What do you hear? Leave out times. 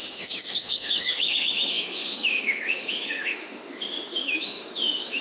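Birds chirping and singing in a continuous run of quick high notes, louder and quieter by turns.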